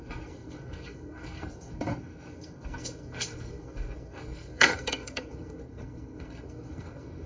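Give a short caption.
A spoon stirring a thick, creamy apple salad in a large mixing bowl.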